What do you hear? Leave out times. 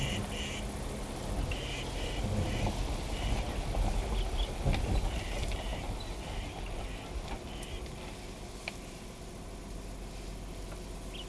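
Birds calling now and then over a steady low rumble.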